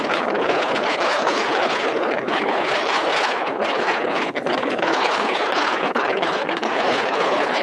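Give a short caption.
Wind buffeting the camera microphone, a loud rushing noise that swells and dips in gusts.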